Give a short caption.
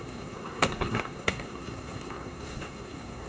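Beaten eggs cooking in a frying pan on a gas burner.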